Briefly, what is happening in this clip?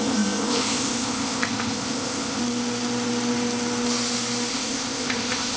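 Onion and tomato masala sizzling in a nonstick pan as it is stirred with a wooden spoon, over a steady low hum.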